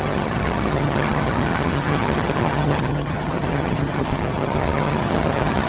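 Freight train of covered hopper cars rolling past at a grade crossing: the steel wheels make a steady rumble on the rails, with scattered clacks over the rail joints.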